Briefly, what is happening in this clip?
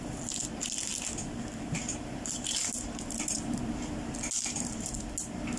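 Light clicks and taps of small plastic toy makeup pieces being handled and set down.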